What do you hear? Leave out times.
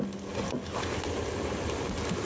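Diced potatoes frying in a pan with a soft sizzle.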